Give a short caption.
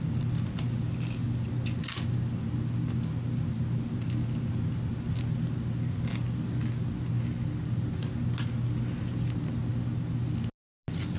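Scissors cutting through thick layered duct tape.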